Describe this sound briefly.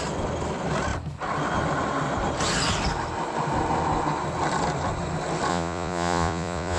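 Electric radio-controlled rock crawlers, a Redcat Gen8 among them, driving through dry grass and dirt, their motors and gearboxes running steadily.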